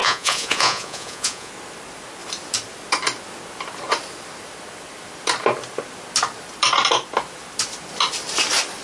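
Irregular small clicks and knocks of a screwdriver and metal door hardware being worked on a home-built mini fridge, with a quick cluster of clicks about three-quarters of the way through.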